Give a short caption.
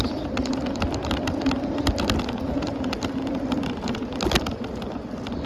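Bicycle riding on a paved road: a steady tyre and road hum over a low rumble, with a few sharp clicks or rattles now and then.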